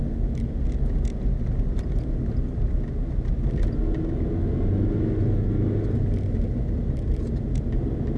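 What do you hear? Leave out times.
Car engine and tyre noise heard from inside the cabin while driving on snow-covered road.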